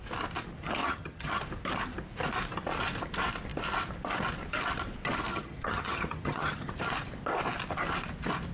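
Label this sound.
mortar and pestle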